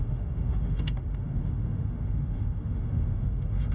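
Steady low rumble of road and engine noise inside the cabin of a moving car, with a faint click about a second in.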